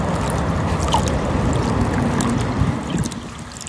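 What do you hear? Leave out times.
Plastic gold pan being swirled in river water: water sloshing and washing over the pan's riffles as sluice concentrates are panned down to black sand.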